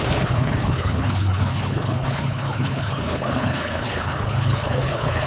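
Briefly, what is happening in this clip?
Motorcycle engine running steadily under riding, with road and wind noise on the microphone.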